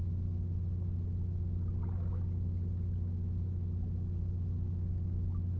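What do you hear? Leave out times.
A steady low mechanical hum of several held tones, unchanging throughout, with a few faint short high sounds over it.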